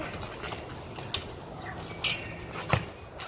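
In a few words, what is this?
trampoline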